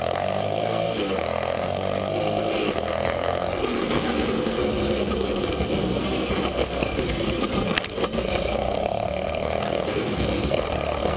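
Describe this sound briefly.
Small engine of a kids' Chinese ATV running under way, revving up and easing off again and again with the throttle.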